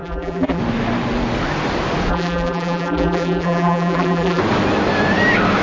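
Stand-up jet ski engine running steadily, then, less than half a second in, an abrupt change to the noise of breaking surf and wind with the engine running underneath.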